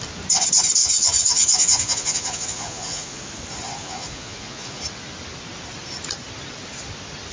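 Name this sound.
marker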